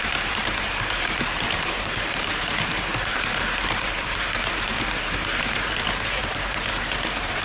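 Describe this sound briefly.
HO-scale model trains, an E5 series Shinkansen and a container freight train, running on KATO Unitrack.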